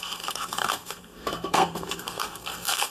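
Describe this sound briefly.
Scissors snipping and paper packaging crinkling and tearing as a parcel is cut open: a scatter of irregular short snips and rustles. The scissors are laid back on the wooden desk.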